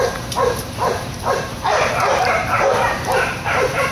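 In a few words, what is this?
dog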